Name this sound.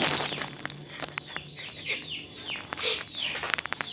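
bird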